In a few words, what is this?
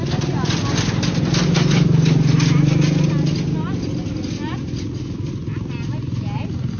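motorbike traffic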